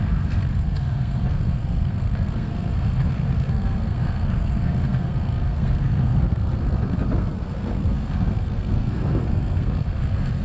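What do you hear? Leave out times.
Strong wind buffeting the microphone: a loud, steady low rumble that sounds like a car engine.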